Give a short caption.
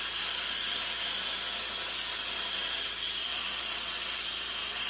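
CNC plasma cutter torch cutting through a metal disc, a steady harsh hiss of the arc and air jet.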